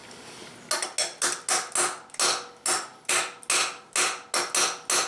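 A steel tool tapping a milling-machine vise, a run of light metallic knocks about three a second, each ringing briefly. They start about a second in, as the vise is nudged into line with the indicated jaw.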